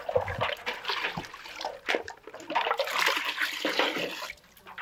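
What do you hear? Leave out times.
Phalsa juice poured in a heavy stream from a jug into a large steel tub, splashing and churning.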